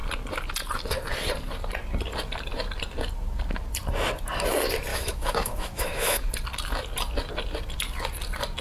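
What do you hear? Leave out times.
Close-miked eating sounds: a person biting and chewing mouthfuls of spicy hot pot noodles and vegetables, crunchy and wet, with many quick sharp clicks throughout.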